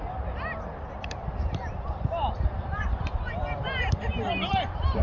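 Distant shouts and calls of young footballers across an outdoor pitch, short high-pitched cries scattered through, over a low rumble of wind on the microphone.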